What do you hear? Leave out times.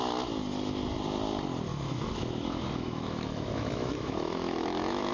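Dirt bike engine at full race pace, revving up and dropping back over and over as the throttle is worked around the track.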